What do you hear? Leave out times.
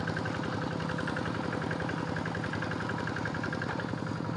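Two-wheel hand tractor's engine running steadily while it ploughs a flooded rice paddy, an even drone throughout.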